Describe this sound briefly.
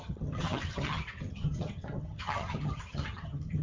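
Seawater sloshing and splashing against a small fishing boat's hull in irregular surges, over a steady low rumble.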